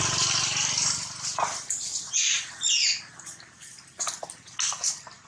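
Two short, high squeals from a baby macaque close together about halfway through, each falling in pitch, with scattered crackles of dry leaves under the monkeys' feet.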